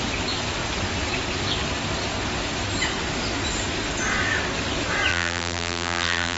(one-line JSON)
{"title": "Jardin des Plantes, Paris, France - Volière, Zoo du Jardin des Plantes", "date": "2014-08-18 13:30:00", "description": "Ménagerie, le Zoo du Jardin des Plantes", "latitude": "48.84", "longitude": "2.36", "altitude": "35", "timezone": "Europe/Paris"}